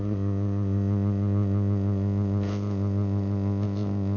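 Steady electrical mains hum with a ladder of overtones, with one faint brief rustle a little past halfway through.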